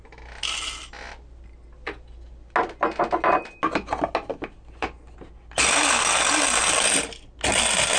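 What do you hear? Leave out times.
Coffee beans clattering as they go into the cup of an electric blade coffee grinder and the lid is fitted.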